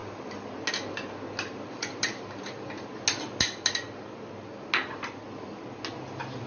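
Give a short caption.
A metal spoon clinking and scraping against a plate and a bowl as thick poppy-seed and mustard paste is spooned over fried prawns.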